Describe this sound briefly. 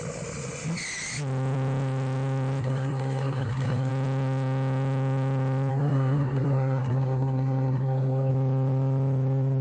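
Homebuilt propane-fuelled pressure jet engine of sheet metal and tubing with no moving parts, running with a loud, steady roar.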